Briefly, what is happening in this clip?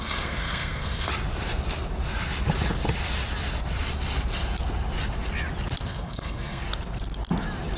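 Hands working the metal outlet pipe of a small diesel water pump, with the engine not running: rustling and rubbing with scattered clicks and knocks.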